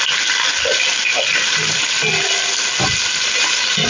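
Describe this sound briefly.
Chopped carrots, bell peppers and onion sizzling in hot oil in a granite-coated pot, with a wooden spoon stirring and scraping through them in scattered knocks.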